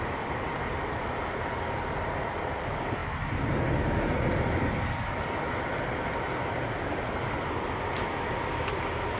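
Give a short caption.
Steady drone of idling semi-truck diesel engines with a faint steady whine.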